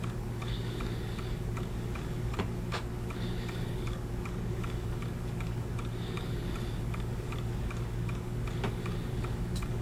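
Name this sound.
room hum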